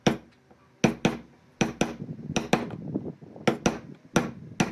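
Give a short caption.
Hammering on wood.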